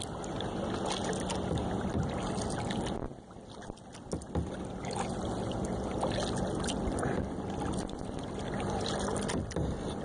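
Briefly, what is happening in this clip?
Kayak paddling on calm lake water: the paddle blades dipping and splashing in repeated strokes, with a few sharp knocks.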